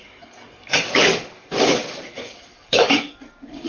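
Stainless steel pots and bowls clanking against one another and a metal shelf rack as they are put away, about five sharp metallic clanks, each with a short ring.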